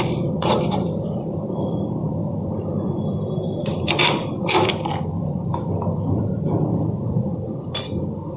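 Steel spoon scraping and clicking against the inside of a stone mortar while scooping out coarsely crushed spice powder: a couple of short scrapes at the start, a quick cluster of three or four about four seconds in, and one more near the end.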